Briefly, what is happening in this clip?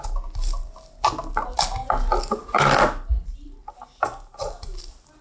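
Mint-green slime full of foam beads being kneaded and pressed by hand on a tabletop, giving irregular sticky crackles and pops.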